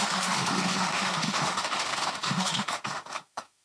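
Audience applauding at the end of a talk, the clapping thinning out and stopping about three and a half seconds in.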